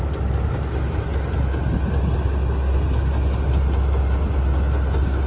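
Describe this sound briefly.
A heavy engine running steadily, with a strong low hum under a rougher mechanical noise.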